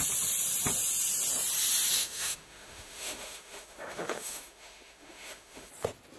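Loud, steady hiss of air escaping through the puncture in a Can-Am Commander's rear tire, cutting off abruptly about two and a half seconds in. After that come quieter short scraping and rubbing sounds as a tire-plug insertion tool pushes a rubber plug into the hole in the tread.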